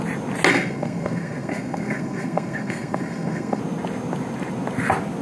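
A metal spoon clinking sharply against a small glass bowl twice, about half a second in and again near the end, as aloe vera gel is spooned into powders.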